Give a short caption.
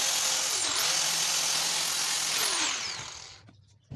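Corded angle grinder with a flap disc grinding rust off an iron pipe.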